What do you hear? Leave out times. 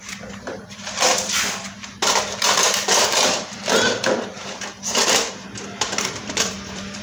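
Small metal parts and tools clinking and rattling as a hand rummages through a metal biscuit tin, in irregular clusters of clatter.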